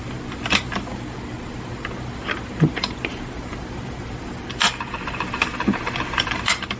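Small scattered clicks and taps of fingers handling an opened cassette Walkman's circuit board, wires and a potentiometer, with two sharper clicks in the second half. A faint high whine is present for about two seconds near the end.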